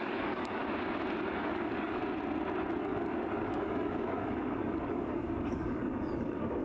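Steady jet noise of the Snowbirds' nine CT-114 Tutor jets flying overhead in formation, a continuous rushing sound with a faint slow sweep in its upper tone.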